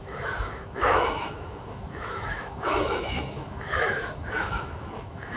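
A man's faint breathing close to the microphone: short, audible breaths about once a second.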